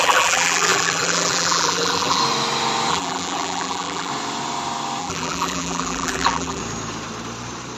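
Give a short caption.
Heavy trucks on the move.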